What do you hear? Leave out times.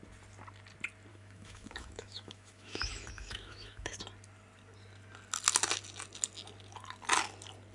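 Close-miked biting and chewing of crunchy pan-fried vegetable dumplings (gyoza).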